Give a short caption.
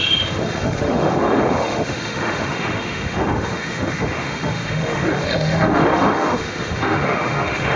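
Small motorcycle engine fitted with a home-made HHO (hydrogen) kit, running steadily under way.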